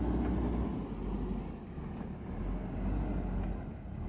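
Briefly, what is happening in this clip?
JCB 3DX backhoe loader's diesel engine working under load, revving up and easing off again several times as the front bucket pushes soil.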